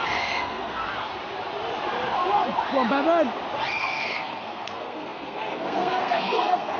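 Rugby league stadium crowd: a steady din of many voices, with single spectators shouting and calling out above it, loudest around three seconds in.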